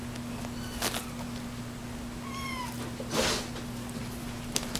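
Bengal kittens mewing: a short, faint, falling mew about half a second in and a clearer high mew just under two and a half seconds in, with a brief rustle of play after it and a few light clicks near the end.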